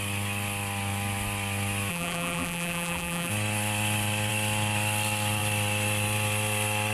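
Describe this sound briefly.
Small engine of a backpack power sprayer running at a steady speed while it sprays a mist over crops, slowly getting louder as it comes closer.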